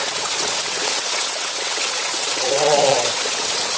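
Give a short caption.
Water falling and dripping in a steady hiss from a mossy rock overhang, a curtain of spray and drips.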